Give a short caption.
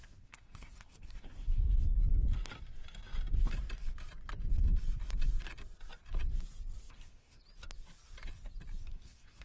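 Clay roof tiles, a metal roof hook and flashing being handled by hand: scattered clinks, knocks and rubbing scrapes.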